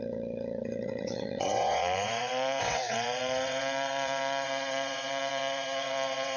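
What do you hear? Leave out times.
Stihl 070 two-stroke chainsaw ripping lengthwise through a yakal hardwood log.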